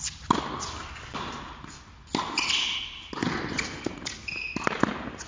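Tennis rally on a hard court: sharp pops of the ball being struck by rackets and bouncing, with short high squeaks of shoe soles on the court surface.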